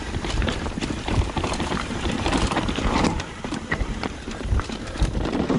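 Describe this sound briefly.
Mountain bike descending a rough trail: tyres crunching over stones and the bike rattling with constant quick knocks, over the rush of wind on the microphone.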